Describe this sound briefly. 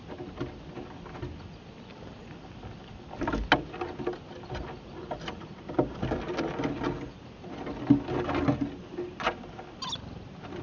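Squirrels eating nuts and corn from a wooden box: irregular crunching and gnawing with scattered taps and scrabbles against the wood.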